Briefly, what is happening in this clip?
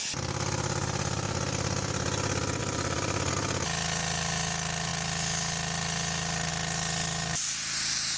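An electric drill spinning a mixing paddle in a bucket of rubber granules and polyurethane binder, a steady high whine.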